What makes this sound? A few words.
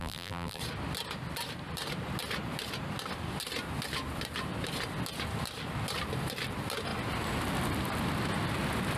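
cooking utensil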